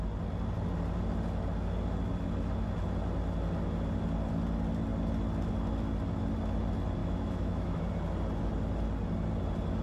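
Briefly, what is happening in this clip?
Light aircraft's piston engine and propeller running at low taxi power, heard from inside the cockpit.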